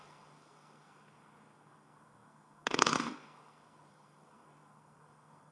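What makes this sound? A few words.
fireworks cake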